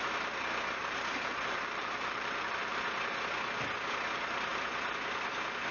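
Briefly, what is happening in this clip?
Fire engines running steadily, a loud even engine noise with a droning hum that shifts in pitch a few times.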